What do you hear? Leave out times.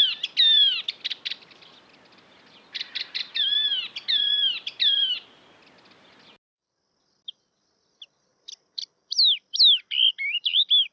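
Yellow-eyed babbler singing.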